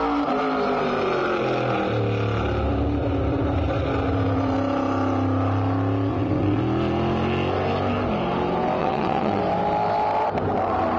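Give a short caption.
Open-wheel modified race car's engine lapping a short oval alone at speed. Its pitch climbs along each straight and drops away into the turns.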